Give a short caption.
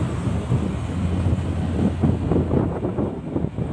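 Wind buffeting the microphone of a moving motorcycle, over a steady engine drone and road noise from the traffic around it.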